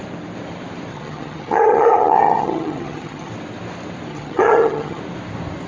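A Doberman barks twice, eager for its lunch: a longer bark about two seconds in and a shorter one near five seconds.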